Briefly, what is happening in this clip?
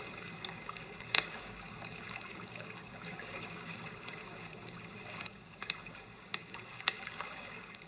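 Wood campfire crackling.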